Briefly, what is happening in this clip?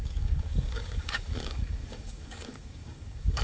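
Close-up eating: crunchy chewing of papaya salad and pork cracklings, with a fork clicking and scraping on the plate in a scatter of short sharp sounds.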